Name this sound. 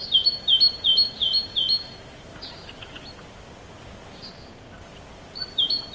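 songbird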